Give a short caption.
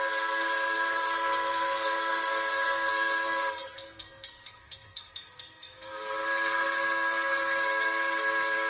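An 80-ton diesel switcher's air whistle, the Hancock 4710 chime, sounding the grade-crossing signal: long, long, short, long. A crossing bell rings quickly and evenly between the blasts.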